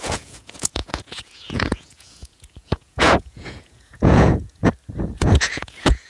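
Handling noise from a phone being moved about: rubbing and rustling against the microphone, with loud noisy bursts and several sharp knocks.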